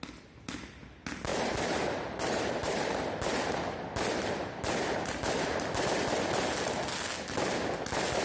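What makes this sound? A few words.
fireworks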